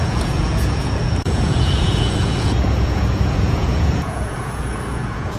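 Steady outdoor background noise: the low rumble of city traffic.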